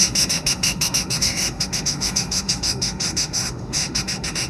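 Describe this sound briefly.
Felt-tip marker rubbing back and forth on paper in quick, rapid scratchy strokes as an area is coloured in, with a few short pauses.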